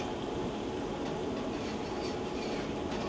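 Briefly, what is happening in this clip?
Masala-coated ivy gourd strips deep-frying in a wok of hot oil with a steady sizzle.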